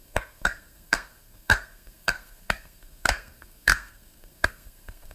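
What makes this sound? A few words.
pop-it toy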